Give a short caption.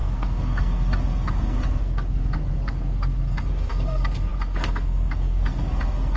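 Semi-truck's diesel engine idling steadily.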